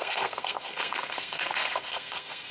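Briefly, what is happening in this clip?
Paper rustling and scraping as a stiff postcard is slid into a paper envelope and the journal page is pressed down.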